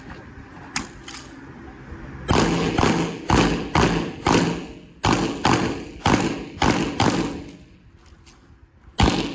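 Pistol fire in rapid succession: about ten shots in quick pairs over some five seconds, then one more shot after a two-second pause.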